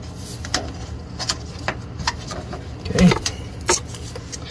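Hands wrapping plumber's tape onto a brass threaded fitting: a few scattered light clicks and rubbing sounds, with one louder thump about three seconds in.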